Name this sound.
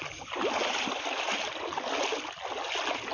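wading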